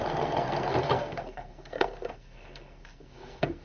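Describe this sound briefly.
Electric sewing machine stitching a seam through quilt blocks at a steady speed.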